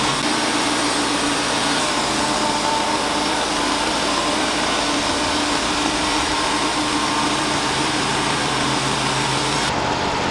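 Wood-Mizer portable bandsaw mill sawing: the sawhead's engine running steadily under load while the band blade cuts lengthwise through a log.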